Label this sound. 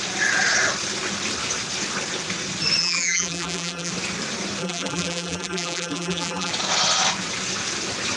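parrot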